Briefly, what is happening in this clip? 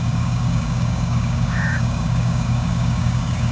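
Combine harvester's engine running steadily, a low even hum from a distance.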